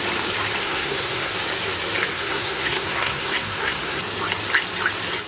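Spiced tomato-onion masala with yogurt just stirred in, sizzling and bubbling faintly in a nonstick pan as a wooden spatula works it, with scattered small pops.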